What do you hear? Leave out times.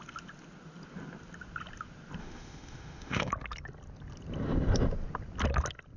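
Shallow seawater lapping and sloshing against a hand-held camera at the surface.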